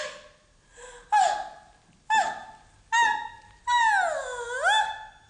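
A woman's wordless vocal cries: a run of short, high-pitched exclamations, each starting sharply and bending in pitch, then, past the middle, one longer cry that swoops down and back up.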